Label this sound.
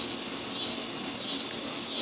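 insects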